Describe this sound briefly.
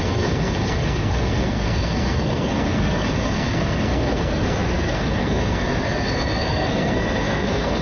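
Freight train cars (covered hoppers and tank cars) rolling past close by, a steady rumble of wheels on rail with intermittent high-pitched wheel squeal.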